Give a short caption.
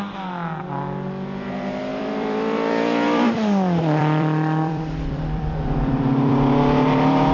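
BMW 2002's four-cylinder engine at high revs under hard acceleration, climbing in pitch through each gear and dropping sharply at each gear change. Several times the car goes past and the pitch sweeps down.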